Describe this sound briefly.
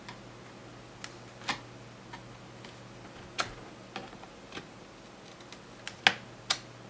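Plastic retaining tabs of a tablet's back cover clicking and snapping loose as a flat-blade screwdriver pries along the case edge. Irregular sharp clicks with quiet gaps between them.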